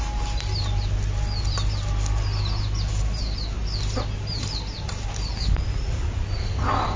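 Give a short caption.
Chickens calling in quick series of short, high, falling peeps, over faint scraping of a blade against small fish as they are scaled.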